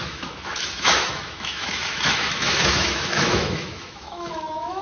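Rustling handling noise with a few light knocks, and a short squeaky sound that glides up in pitch near the end.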